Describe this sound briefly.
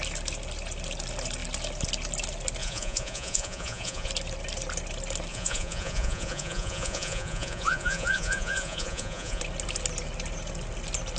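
Water trickling steadily into a small garden pond, with a constant light splashing and crackle.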